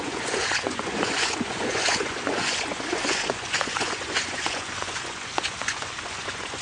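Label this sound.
footsteps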